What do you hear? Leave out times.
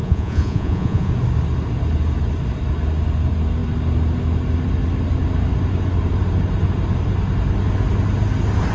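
Car engine and tyre noise heard from inside the cabin while driving: a steady low rumble.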